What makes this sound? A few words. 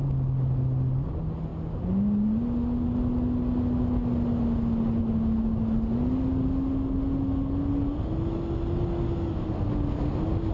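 model airplane motor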